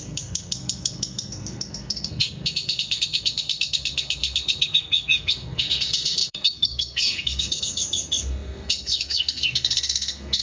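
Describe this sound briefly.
Caged long-tailed shrike (cendet) singing almost without pause, a loud stream of quick high chirps and rapid chattering trills, mixed with imitations of Eurasian tree sparrow calls.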